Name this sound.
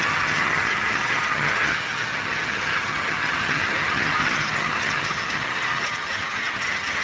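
toy train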